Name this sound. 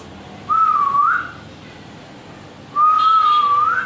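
whistling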